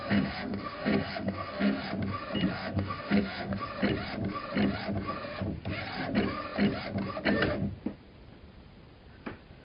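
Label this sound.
printing machine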